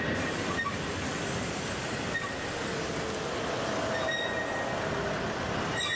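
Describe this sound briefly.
Vintage ex-CFL diesel railcar train (Westwaggon Z208 set) passing close by at low speed.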